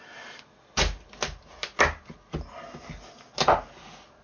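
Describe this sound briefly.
Chef's knife cutting a Hokkaido pumpkin on a wooden cutting board: irregular sharp knocks as the blade goes through the hard rind and strikes the board, with quieter handling of the pieces between.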